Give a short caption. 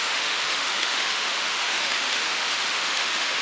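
Steady heavy rain falling, an even hiss that holds without a break.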